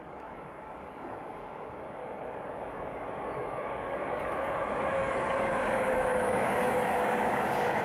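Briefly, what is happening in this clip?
A rolling highway freight train, lorries riding on low-floor rail wagons, passing with a steady rumble of wheels on the rails.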